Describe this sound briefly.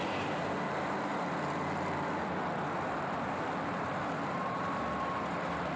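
Monster truck engines running at the same time, a loud, steady din. These are supercharged V8s.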